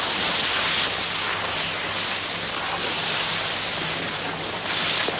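Water gushing and splashing into a wooden rowing boat through holes in its bottom, a steady rushing noise over a faint low hum: the boat is leaking.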